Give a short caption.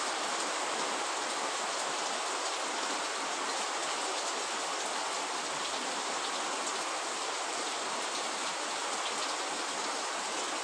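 Steady rain falling, an even hiss with individual drops ticking now and then.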